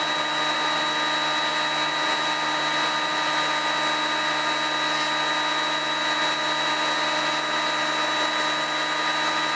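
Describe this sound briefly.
Benchtop electric thickness planer running while long wooden boards are fed through it: a loud, steady motor whine over the hiss of the knives cutting.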